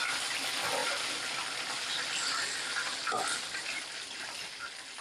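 Oil sizzling steadily in a pan as a whole fish fries, with one short knock about three seconds in.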